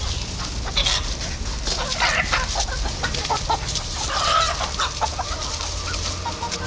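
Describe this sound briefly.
A flock of chickens clucking.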